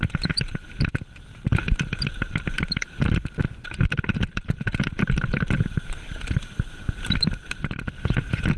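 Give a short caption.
Mountain bike riding fast down a rough dirt trail, heard from a camera mounted on the bike or rider: constant rattle and clatter of the bike over roots and bumps, tyre noise and low wind rumble.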